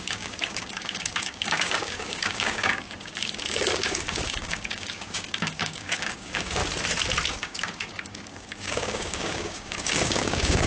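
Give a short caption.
Peach-faced lovebirds bathing in a shallow dish of water: wings flapping and water splashing in irregular flurries, with short high chirps now and then.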